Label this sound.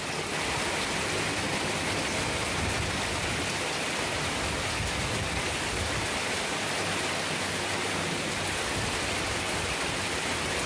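rain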